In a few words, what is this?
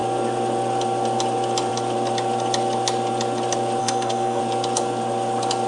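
lathe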